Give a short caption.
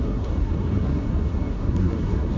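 A car's cabin heard while driving through city streets: a steady low rumble of road and engine noise.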